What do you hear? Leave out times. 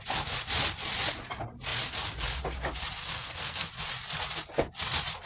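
Paint roller on an extension pole being worked up and down a wall with wet matt emulsion: a repeated sticky, crackling hiss with each stroke, broken by a few short pauses.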